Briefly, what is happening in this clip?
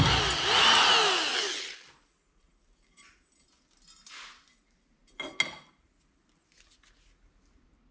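Corded electric drill boring a hole through a metal bar.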